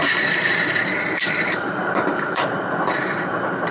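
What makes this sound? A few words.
fishing reel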